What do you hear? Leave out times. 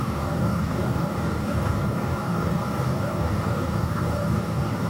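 Steady low background rumble and hum with no distinct events, unchanging throughout.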